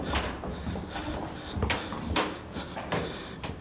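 Footsteps knocking on an aluminium bleacher walkway: a handful of irregular, sharp metallic knocks about a second apart.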